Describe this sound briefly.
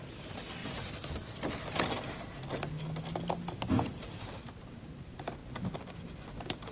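Sharp mechanical clicks from the pushers of a Landeron 149 chronograph, as it is started, stopped and reset, over soft handling noise of fingers on the steel case.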